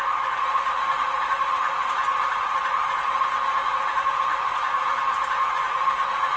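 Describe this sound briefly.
Recorded diesel engine idling, played by a TT-scale model diesel locomotive's sound decoder: a steady drone that does not change.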